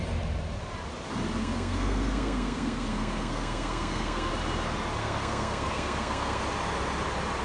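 Volvo B10TL double-decker bus's diesel engine heard from the kerb as the bus pulls away from the stop: a deep rumble that swells about two seconds in, then settles into a steady drone as it drives off. It opens with engine noise heard inside the bus, which cuts off about a second in.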